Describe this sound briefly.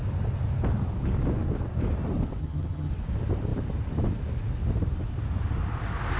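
Heavy wind buffeting the microphone at road speed over a low, steady drone of the towing pickup and its tyres on the road.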